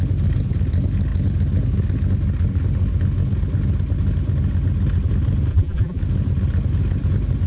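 Nissan Skyline C10 'Hakosuka' exhaust at the twin-tip tailpipe, the engine running steadily at idle with a deep, even note.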